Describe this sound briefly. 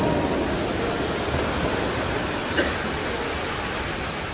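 Dubai Fountain's water jets and spray falling back into the lake, a steady rushing hiss that slowly fades as the jets die down.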